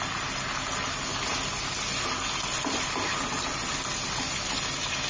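Potato and kundru (ivy gourd) slices sizzling gently in oil in a non-stick kadai while a spatula stirs them, scraping the pan a few times around the middle. The vegetables are nearly cooked after three minutes covered on a low flame.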